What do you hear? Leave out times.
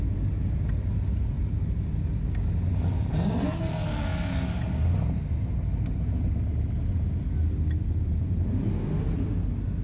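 Classic cars and hot rods driving slowly past one after another, their engines running at low revs.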